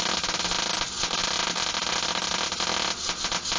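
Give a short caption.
Wire-feed welder arc crackling and sizzling as wire is laid down to weld a nut onto a broken-off seat bolt stud in a steel floor pan, building the nut into a new bolt head.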